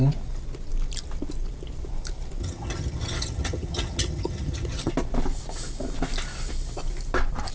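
Eating sounds: chewing, with scattered clicks and cracks as boiled lobster and crab shells are pulled apart, and one sharper crack near the end.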